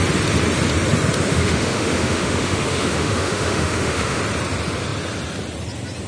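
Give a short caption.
Ocean surf breaking and washing up the sand.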